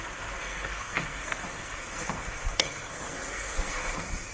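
A wooden spoon stirs and breaks up canned whole plum tomatoes among chunks of browned lamb in a pot, over a steady sizzle from the hot pan. The spoon knocks against the pot a few times.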